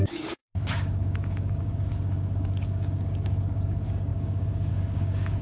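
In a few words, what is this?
cat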